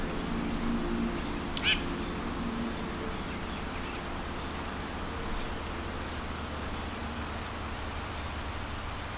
Recorded on the Constitution Marsh Audubon Center and Sanctuary - a designated New York State Bird Conservation Area.
Zoom H6
New York, United States of America